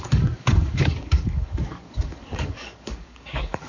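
Footsteps on a floor: a quick, irregular run of soft thuds and knocks, about three a second at first, then sparser and fainter after about two seconds.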